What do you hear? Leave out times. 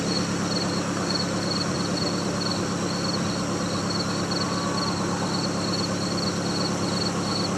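Insects, cricket-like, chirping in a rapid, steady high trill over a steady low hum.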